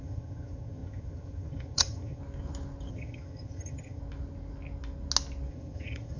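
Small scissors snipping bucktail hair on a jig: two sharp snips, about three seconds apart, with a few fainter ticks. A low steady hum runs beneath.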